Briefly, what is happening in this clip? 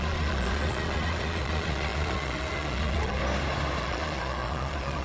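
Heavy diesel engine of earthmoving machinery running steadily under load, its pitch stepping up and down several times as the engine speed changes.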